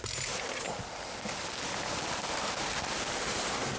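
Steady rushing wind noise on the microphone, slowly growing louder, mixed with rustling and small knocks of handling.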